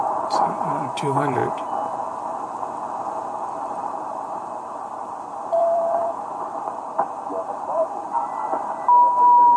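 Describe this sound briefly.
Ham radio receiver on 40-metre lower sideband being tuned up the band.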